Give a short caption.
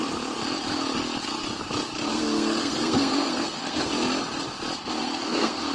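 125cc motorcycle engine running as the bike is ridden, revs rising and falling.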